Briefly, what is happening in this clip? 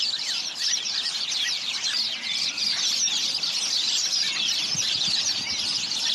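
A flock of common starlings chattering: a dense, continuous jumble of quick clicks and short whistles.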